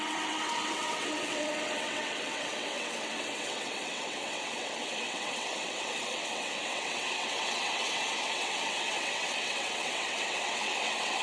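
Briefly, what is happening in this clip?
Freight train of covered wagons rolling past close by behind an electric locomotive.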